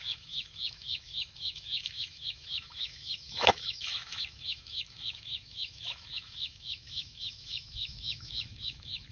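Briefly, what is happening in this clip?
Hands working in shallow wet mud: squelches, sloshes and drips.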